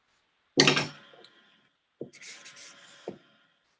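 A sudden knock against a tabletop, then a light tap, a short scrape and another tap, as art materials are handled on a paper-covered work surface.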